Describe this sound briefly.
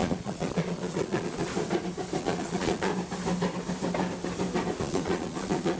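A passenger coach on a steam-hauled train rolling along the track, heard from inside the car: a loud, steady running noise of wheels and car.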